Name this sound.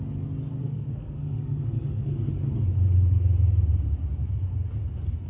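traffic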